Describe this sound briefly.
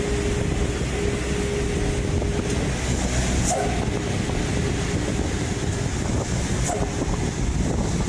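Steady rumble of wind buffeting the microphone and bicycle tyres rolling on a concrete road while riding.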